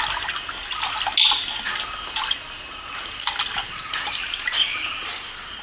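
Water splashing and dripping as hands rinse cut fish in a small bowl of water, with scattered small splashes and clinks; a louder splash comes about a second in.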